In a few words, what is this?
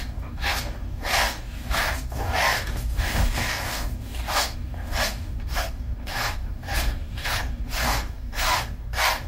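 dog brush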